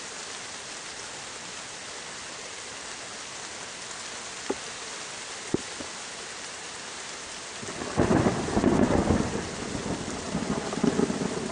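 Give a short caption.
Thunderstorm: steady rain falling as an even hiss, with a few sharp ticks.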